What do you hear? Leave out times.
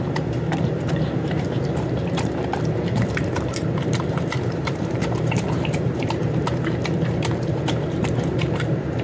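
A dog eating rice and beans off a plate: wet chewing and licking, with frequent short, sharp clicks.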